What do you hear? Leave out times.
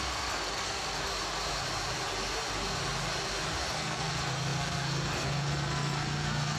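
Pen-style tattoo machine buzzing steadily as its needle is worked over the lips.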